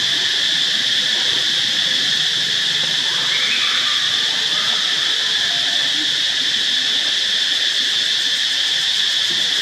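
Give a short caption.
Steady chorus of insects: a continuous high-pitched drone that holds an even level without a break.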